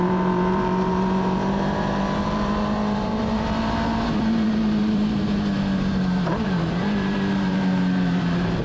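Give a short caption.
Engine of a track-day vehicle heard onboard, running hard through a lap. Its pitch sags and climbs again with lifts and gear changes.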